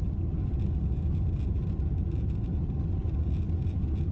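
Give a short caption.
Steady low rumble inside the cabin of a Boeing 747-8i airliner.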